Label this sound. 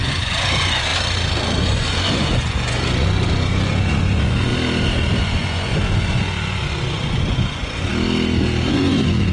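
vehicle engine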